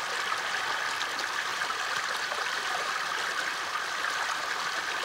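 Small stream running steadily: a constant trickling rush of water.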